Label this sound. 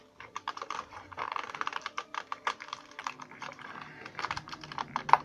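plastic packaging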